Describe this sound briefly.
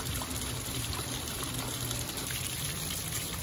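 Heavy rain pouring down steadily, with rainwater gushing out of metal roof downspouts and splashing onto concrete.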